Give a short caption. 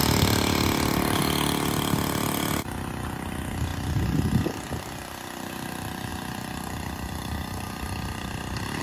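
Small 3 hp Harbor Freight four-stroke engine on a long-tail mud motor running steadily, pushing a kayak across open water.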